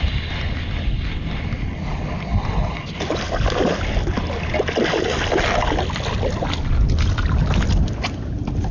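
A hooked fish splashing irregularly at the water's surface while being played on a spinning rod, the splashes bunched from about two and a half seconds in. Wind rumbles on the microphone throughout.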